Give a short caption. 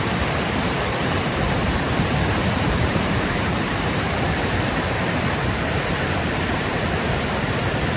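Whitewater rapids and falls rushing over rock ledges: a loud, steady, unbroken rush of water.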